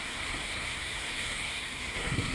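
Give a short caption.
Steady rush of water and spray as a tube rider slides down an enclosed water slide.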